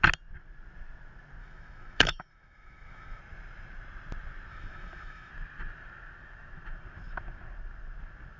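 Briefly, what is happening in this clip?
Wind and road rumble from a moving bicycle, picked up by a camera mounted on the bike or rider, with a steady hum.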